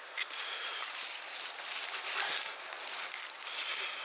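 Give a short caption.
Pine branches and needles rustling and crackling as gloved hands work through a pine being trimmed, with scattered sharp snaps.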